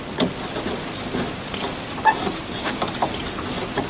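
A few light metallic clicks and taps as a carbide tool in its holder is handled and set on a steel lapping table, the sharpest click about two seconds in.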